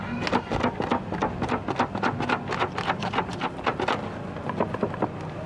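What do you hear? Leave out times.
A rubber balloon dabbed again and again against a painted flower pot.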